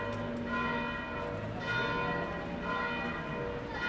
Soundscape on a central street in Brasov, Romania. A church bell ringing, voices, traffic. Some kids in the distance try to sing a carol to ask for money. Recorded with Superlux S502 Stereo ORTF mic and a Zoom F8 recorder.